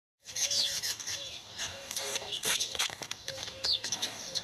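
Small birds chirping busily, many quick falling chirps overlapping, with two sharp clicks a little past the middle.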